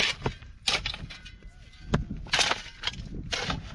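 A run of short, sharp cracking and crashing noises, about four or five in a few seconds.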